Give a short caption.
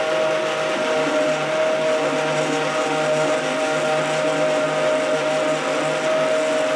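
High-powered countertop blender running at full speed on a coconut-milk mixture, its motor note shifting in pitch a couple of times as the tamper pushes the mixture down.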